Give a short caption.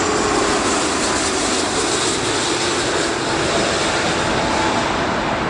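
Airbus A330-300 with Rolls-Royce Trent 700 turbofan engines on final approach.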